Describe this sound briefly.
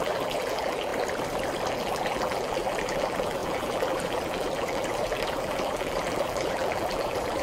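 Water running and trickling steadily, as in a bath ambience.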